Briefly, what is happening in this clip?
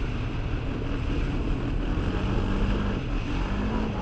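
Honda 420 ATV's single-cylinder four-stroke engine running under way on a dirt trail, its pitch stepping up and down with the throttle, with wind buffeting the microphone.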